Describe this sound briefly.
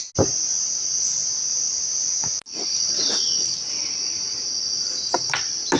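Steady high-pitched drone of an insect chorus in forest.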